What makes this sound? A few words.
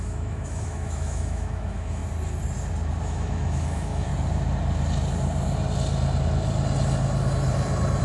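freight train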